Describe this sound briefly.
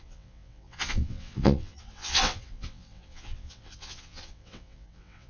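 Foil wrapper of a Panini Chronicles trading-card pack being torn open and crinkled by hand, in several short rips.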